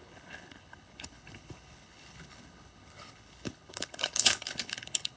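A trading-card pack's shiny plastic wrapper crinkling and tearing as it is ripped open by hand, with a few faint handling rustles first and the crackling starting about three and a half seconds in.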